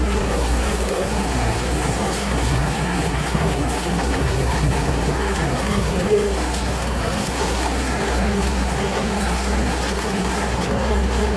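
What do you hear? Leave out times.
Bobcat skid steer loader heard from the operator's seat, running its 72-inch hydraulic sweeper broom with new poly bristles, sweeping gravel and dirt: a steady low engine drone under a dense scratchy hiss, with a faint wavering whine.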